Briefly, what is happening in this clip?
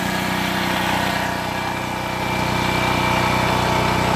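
Generac GP3300 portable generator's single-cylinder engine running at a steady speed, heard from a distance.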